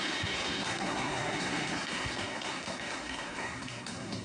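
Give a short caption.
The band's final chord dying away in the hall, with a steady held tone fading out.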